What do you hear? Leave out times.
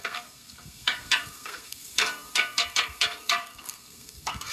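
Spatulas scraping and chopping on a hot flat-top griddle, breaking up clumps of cold, sticky sushi rice for fried rice. The strokes come quick and irregular, each with a short ringing scrape, over a steady sizzle.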